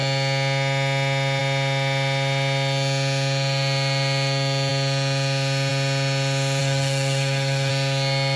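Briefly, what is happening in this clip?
Small airbrush compressor humming steadily while the airbrush blows air over freshly stencilled nail paint to dry it, a hiss of air above the hum that shifts a few times.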